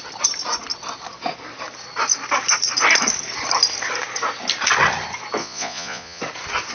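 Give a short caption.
Two dogs playing rough, making dog play noises in bouts.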